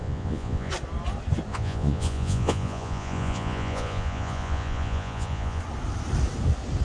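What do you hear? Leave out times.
Low rumble of wind on a phone microphone.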